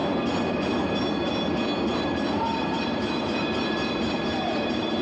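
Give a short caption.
Steady rushing hiss with a constant high-pitched whine, the sports-hall background on an old camcorder soundtrack; no distinct event stands out.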